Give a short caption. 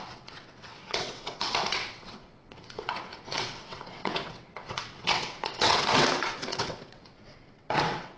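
Thin clear plastic Easter egg mould crackling and crinkling in irregular bursts as it is flexed and peeled away from a set white-chocolate shell.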